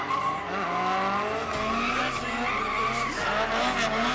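A car's tyres squealing as it slides under power, the squeal wavering in pitch, with the engine revving underneath.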